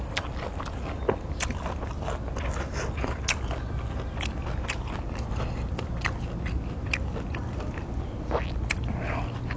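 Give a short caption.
A person chewing mouthfuls of fresh raw leafy greens close to the microphone.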